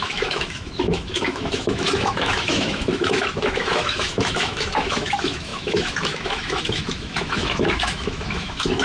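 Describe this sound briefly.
A large octopus being rubbed and squeezed by hand in a plastic bucket of water to work off its slime: wet squelching and sloshing with irregular short slaps.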